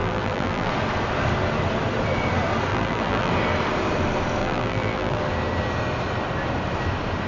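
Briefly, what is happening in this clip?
Boat engines running steadily as boats pass on the river, mixed with the wash of water.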